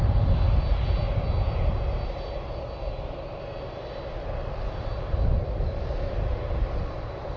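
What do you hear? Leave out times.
Boeing 767's twin turbofan engines running at taxi power: a steady whine with high tones over a low rumble.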